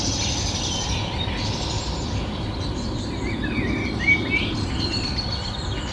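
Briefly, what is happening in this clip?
Outdoor rural ambience: several birds calling and singing in short, scattered chirps and trills over a steady low background rumble.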